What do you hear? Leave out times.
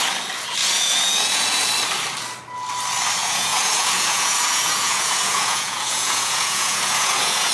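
A 3D-printed RC tractor (OpenRC Tractor MK3 TEA20) driving on a concrete floor: its small electric motor and printed gear drivetrain give a whirring, rattling whine that rises and falls in pitch with the throttle.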